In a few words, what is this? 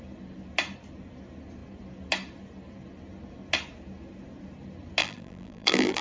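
metronome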